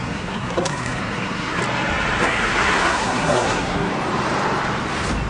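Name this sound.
vehicle engine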